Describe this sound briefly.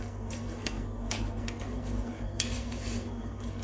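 A small paper sachet of vanilla sugar being handled and opened: scattered soft clicks and rustles, irregular rather than rhythmic, over a faint steady low hum.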